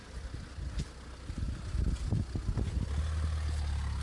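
A car approaching, its low engine hum growing steadily louder over the last second, after a few irregular low thumps.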